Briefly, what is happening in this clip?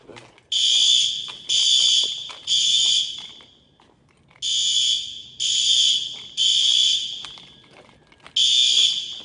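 System Sensor SpectrAlert Advance fire alarm horns sounding in the temporal-three evacuation pattern, driven by a Notifier NFS-320 panel during a system test.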